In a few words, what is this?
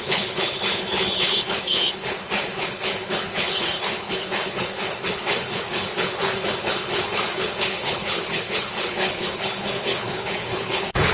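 steam locomotive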